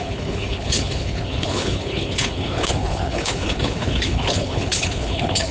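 Light clicks and small knocks, about one a second, as a metal mesh campfire table is packed into a canvas tote bag, over a steady low outdoor background.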